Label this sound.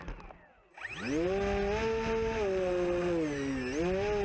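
RC plane motor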